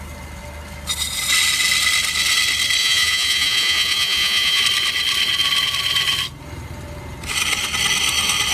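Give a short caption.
Turning tool cutting a log blank spinning on a wood lathe.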